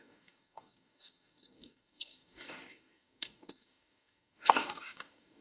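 Test cable being handled and plugged in: faint scattered clicks and rustles of the leads and connectors, with one louder clack about five seconds in.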